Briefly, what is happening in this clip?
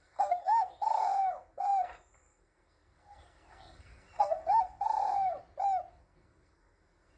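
Spotted dove cooing.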